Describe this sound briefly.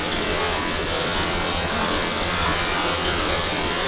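Small forest waterfall splashing into a pool, under a steady buzzing chorus of summer cicadas.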